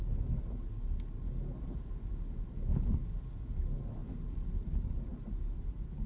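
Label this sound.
car interior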